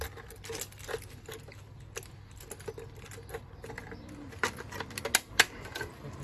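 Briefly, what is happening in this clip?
A bunch of keys jangling and clinking, with sharp clicks, as a test key is put into a Hochiki manual call point to trigger it.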